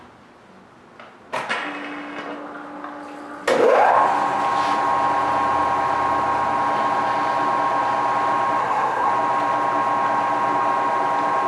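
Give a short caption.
Vertical milling machine drilling a through hole in a muzzle-brake blank.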